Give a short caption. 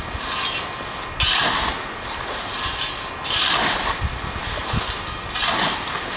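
A hand scythe mowing tall grass.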